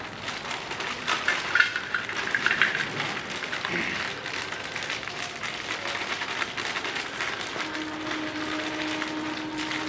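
Plastic pouch of softy ice-cream premix powder crinkling and rustling as it is shaken out into a steel pot, with crackly bursts loudest about one and a half to three seconds in. A faint steady hum comes in about seven and a half seconds in.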